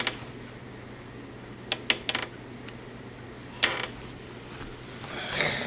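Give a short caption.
Sharp metallic clicks and taps from steel feeding tongs worked at a lizard's mouth.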